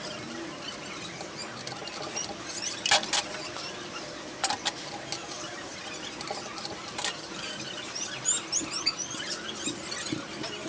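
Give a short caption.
Small metal clicks and taps of hand tools working on a Honda Dio engine's valve gear while the tappet clearances are set.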